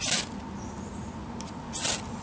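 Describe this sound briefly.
A ferrocerium fire steel scraped with its striker: about nine short, sharp rasping strikes at irregular intervals, with a long gap before the last one. These are the strikes throwing sparks onto hazel feather sticks, which are hard to light from a spark alone.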